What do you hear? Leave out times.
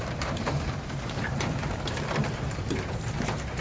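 Light rain falling, with scattered drips and small ticks and clicks over a low steady drone; some of the clicks are wires and the cable being handled in a plastic junction box.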